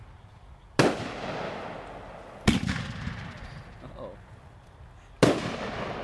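Aerial firework shells bursting in the sky: three sharp bangs, about a second in, about two and a half seconds in, and near the end, each trailing off in a long rumbling echo.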